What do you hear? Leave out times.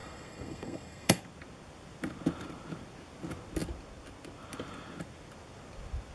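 Irregular faint metallic clicks and ticks of a hook pick and tension wrench working the pin stacks of a brass lock cylinder.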